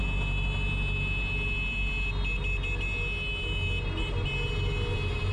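Vehicle horns held down in long, steady blasts, several pitches sounding together, over the low rumble of passing traffic, with brief breaks in the horns about two and a half and four seconds in.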